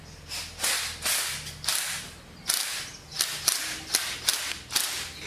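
Footsteps scuffing across a concrete shop floor, a string of short hissy scuffs about every half second, over a steady low hum.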